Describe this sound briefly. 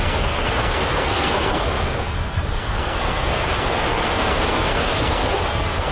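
Wind buffeting the microphone.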